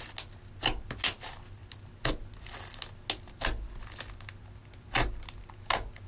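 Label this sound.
slime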